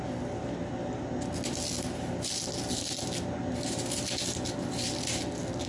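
Knife peeling the papery outer skin off a red onion: a few short, crisp scraping and tearing rasps, starting about one and a half seconds in.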